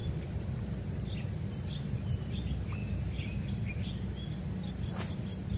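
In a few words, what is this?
insects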